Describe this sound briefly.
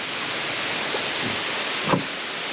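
Steady rain hiss with scattered louder drops tapping close by.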